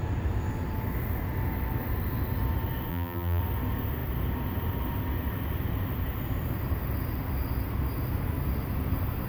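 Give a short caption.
Tsukuba Express electric train accelerating: the traction motor whine glides up in pitch as speed builds, over a steady rumble of wheels on rails that grows louder.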